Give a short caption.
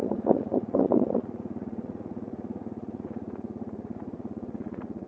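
Kawasaki KLR 650's single-cylinder four-stroke engine running steadily while riding.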